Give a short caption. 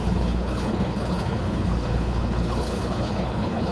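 Diesel engine of a JCB 3DX backhoe loader running steadily at working speed while its backhoe arm digs into mud.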